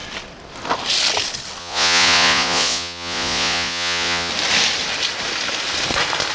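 Footsteps and rustling through forest undergrowth, coming in uneven swells, with a few sharp clicks.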